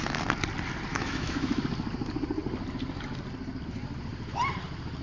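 Distant helicopter hovering over the sea, its rotor beating in a fast low pulse, with wind noise on the microphone. A short rising call cuts in about four and a half seconds in.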